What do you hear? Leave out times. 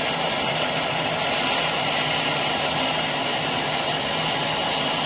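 Handheld gas torch burning with a steady hiss, its flame heating the piston to free a seized wrist pin.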